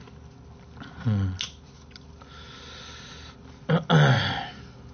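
Close-miked eating sounds of a person chewing boiled pork (bossam), with a short hum about a second in and a louder breathy vocal sound about four seconds in.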